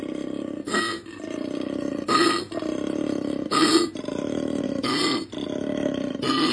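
Koala bellowing: a low, droning call broken about every second and a half by a short, harsher gasp, repeating in cycles. It cuts off suddenly near the end.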